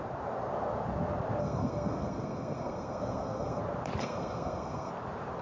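A single sharp crack of a cricket bat striking the ball, heard once about three-quarters of the way through, with a faint second click just after, over steady outdoor wind noise.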